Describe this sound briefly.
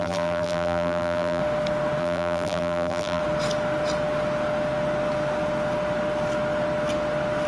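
Whittling knife paring a wooden carving block: small crisp cuts and scrapes come in scattered clusters, over a steady hum.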